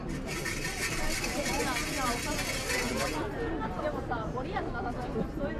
sensouji temple, asakusa, tokyo - wooden sticks oracle